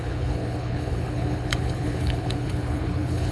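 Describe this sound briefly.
A steady low mechanical hum, like an engine running, with a few scattered light metallic clicks as a three-cylinder Perkins diesel is turned over by hand to bring the camshaft gear to its timing position for number-one top dead centre.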